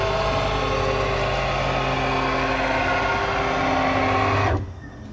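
JMC iHSV57 100-watt servo motor spinning the Taig CNC mill's 20 TPI leadscrew at about 3000 RPM, driving the table in a 150 inches-per-minute traverse: a steady whir with several even tones, which stops abruptly near the end as the move finishes.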